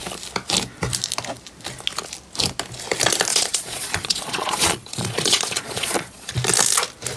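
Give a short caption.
Hands squeezing and kneading a tub of thick slime, making dense irregular wet crackles and pops.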